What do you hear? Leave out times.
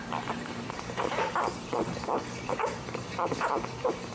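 Newborn puppies squeaking and whimpering while nursing.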